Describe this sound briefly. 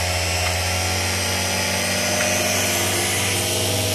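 A bench-mounted electric motor spins a Jawa/ČZ motorcycle dynamo under electrical load. It makes a steady motor whine over a low hum, with the pitch shifting slightly a few times.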